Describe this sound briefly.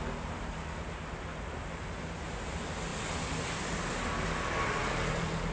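Steady hiss of rain falling on a wet road.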